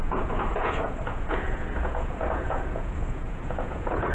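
Light handling noise: an eyeshadow stick and a spiral notebook being picked up and moved about, with irregular soft taps, clicks and paper rustles.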